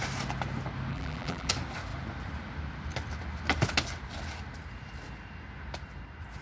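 Inflatable plastic toy hammers being swung and knocked together: a few short sharp hits, the loudest in a quick cluster of three about three and a half seconds in, over a steady low vehicle hum.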